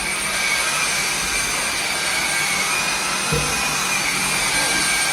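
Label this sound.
vacuum cleaner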